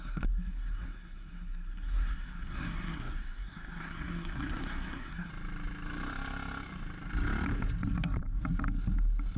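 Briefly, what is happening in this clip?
Off-road PGO buggy's engine running while it drives over rough grass and a dirt trail, with frequent knocks and jolts from the bumpy ground.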